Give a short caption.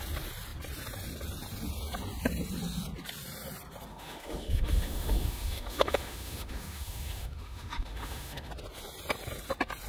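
A cloth rubbing polishing compound by hand over a car's painted fuel filler flap.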